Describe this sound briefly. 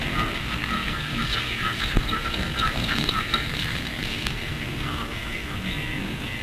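A chorus of birds calling: many short chirps and runs of quick repeated notes overlapping without a break.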